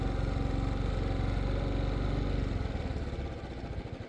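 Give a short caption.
Royal Enfield Classic 350's single-cylinder engine running as the motorcycle rides along.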